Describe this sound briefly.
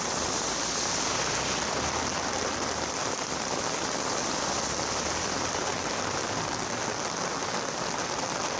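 Steady rain falling on a wet road and roadside trees: an even, unbroken hiss.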